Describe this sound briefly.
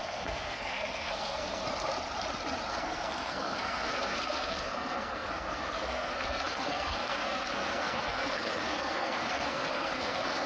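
Water gushing steadily from a tubewell's outlet pipe into a concrete tank, growing gradually louder.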